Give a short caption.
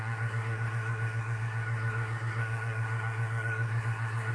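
A steady low hum with a fast, even flutter, and faint steady higher tones over it. It sounds like background machine or electrical hum; no distinct handling knocks stand out.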